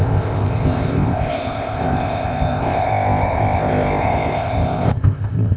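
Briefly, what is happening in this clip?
Stihl 088 two-stroke chainsaw engine driving a longtail propeller.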